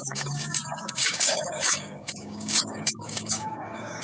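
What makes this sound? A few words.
clicks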